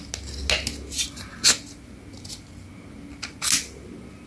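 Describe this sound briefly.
Light, sharp clicks and taps of hard plastic pipe-fitting parts being handled and slid onto plastic pipe, about eight irregular clicks.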